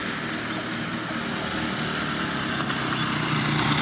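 Motorcycle engine running as it rides up the slope toward the microphone, growing steadily louder through the second half, with other vehicle engines running further off.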